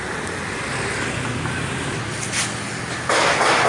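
Steady low hum of a car engine idling. About three seconds in, loud rough rustling noise breaks in and covers the hum.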